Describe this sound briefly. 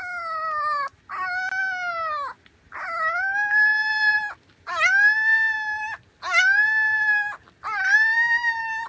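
Puppies howling: a run of about eight short, high, wavering howls, one after another.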